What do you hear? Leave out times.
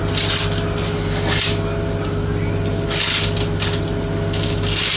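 Hands rolling dough balls on a baking-parchment-lined tray: short, irregular papery rustles and scrapes, about six of them, over a steady low hum.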